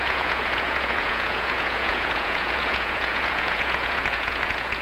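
Audience applauding, a dense steady clapping that dies away over the last second or so.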